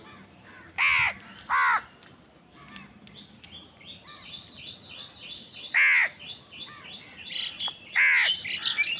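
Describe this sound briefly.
A flock of house crows cawing while feeding.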